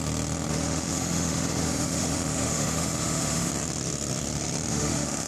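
Pneumatic jackleg rock drill running steadily into a rock block, with a loud hiss of compressed-air exhaust.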